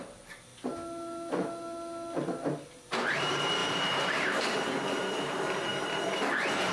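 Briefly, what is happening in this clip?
Stepper-motor drives of a home-built Joe's CNC Evolution router moving the gantry and carriage in a series of rapid moves: a loud mechanical rush with a steady high whine, starting and stopping several times.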